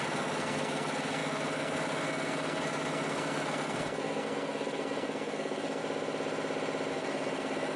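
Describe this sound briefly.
Matsubara CMH 114A two-stage reciprocating marine air compressor running steadily, driven by its electric motor.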